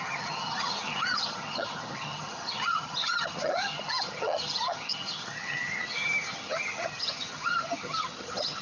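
Three-week-old Beauceron puppies squeaking and whining as they jostle to nurse under their mother. The short rising-and-falling squeals come thickest and loudest in the middle, then thin out.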